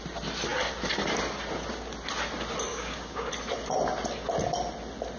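Dogs playing over a plush toy: scuffling and mouthing, with a few short, high-pitched dog whimpers about three and a half to four and a half seconds in.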